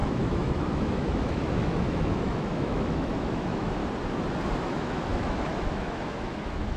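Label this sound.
ocean waves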